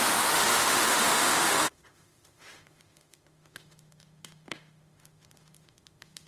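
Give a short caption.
Water pouring over a concrete dam spillway.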